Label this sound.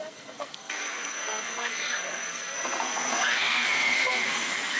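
roller coaster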